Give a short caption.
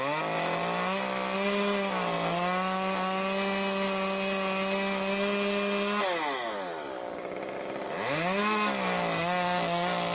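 Chainsaw engine revving up and down again and again.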